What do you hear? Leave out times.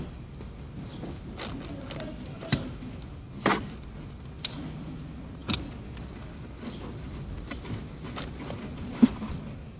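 Irregular clicks, knocks and light rustling of a child car seat being fitted: seat-belt webbing, buckles and plastic belt guides handled and clipped.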